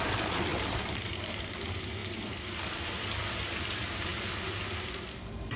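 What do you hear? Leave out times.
Chopped garlic sizzling in hot oil in a frying pan, stirred with a utensil.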